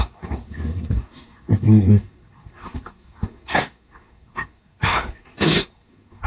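Two Bearded Collies play-fighting: short low growls early on, then a run of short, sharp noises from the tussle.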